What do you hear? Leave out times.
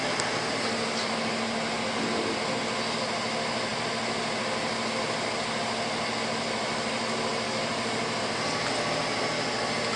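Kodak Carousel 4400 slide projector running, its cooling fan humming steadily.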